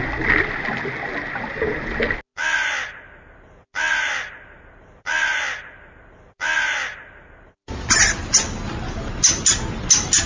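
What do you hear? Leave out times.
A run of different animal sounds, one after another.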